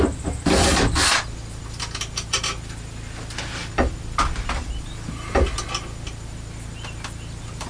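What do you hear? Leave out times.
Cordless drill fitted with a bit extension driving mounting screws into a plywood wall in several short bursts.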